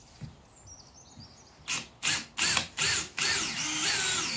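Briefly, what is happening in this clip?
Cordless drill-driver driving screws into a bifold door cill.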